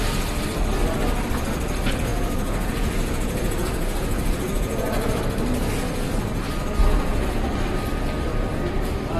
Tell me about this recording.
walking from outside West entrance across the station, lingering a bit in the empty hall, walking out front entrance…